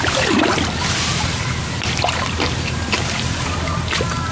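Hands working in shallow muddy water, sloshing and splashing it, with a few sharp clicks about two seconds in and again near the end.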